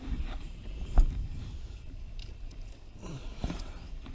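Low wind rumble on the microphone with scattered knocks and bumps on the boat, one sharp knock about a second in and a few more near the end.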